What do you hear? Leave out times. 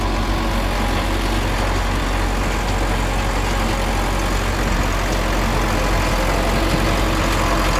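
Komatsu D20P bulldozer's diesel engine running steadily.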